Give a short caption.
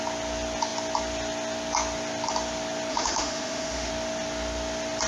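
Long fingernails tapping and clicking on a small decorated jar and its lid: faint, light clicks coming irregularly in quick clusters of two to four, with short pauses between.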